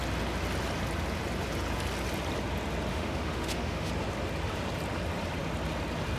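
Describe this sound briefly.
Motor yacht's engines running as it cruises past, a low steady drone, with an even wash of water noise underneath.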